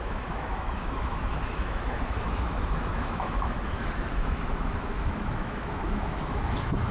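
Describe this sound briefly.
Steady outdoor street ambience.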